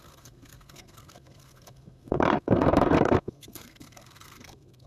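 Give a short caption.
Molding sand being packed, smoothed and scraped in a wooden casting flask.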